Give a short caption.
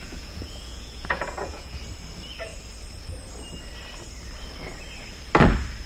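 Outdoor night ambience: many short, high chirps over a steady low hum and a faint high whine.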